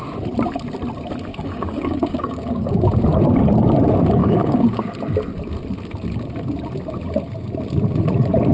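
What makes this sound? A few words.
water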